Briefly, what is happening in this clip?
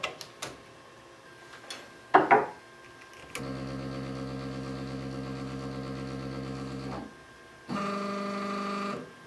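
CNC router stepper motors whining in separate moves as the machine jogs, with a steady hum while the Z axis slowly lowers the bit onto a metal touch plate to probe its height.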